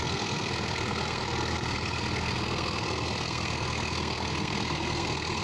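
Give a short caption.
Diesel engine of a JCB 3DX backhoe loader running steadily as its backhoe loads soil into a tractor trolley.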